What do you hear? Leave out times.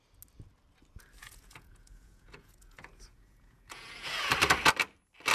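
Cordless impact driver driving stainless steel screws into wooden bench slats in short bursts.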